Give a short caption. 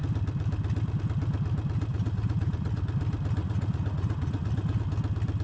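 Harley-Davidson Forty-Eight's air-cooled V-twin running through Vance & Hines exhaust pipes, a steady deep rapid pulse with no big revs or gear changes.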